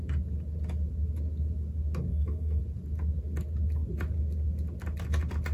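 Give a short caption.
Keys of a NuPhy Air75 V2 low-profile mechanical keyboard clicking as they are pressed: scattered single clicks.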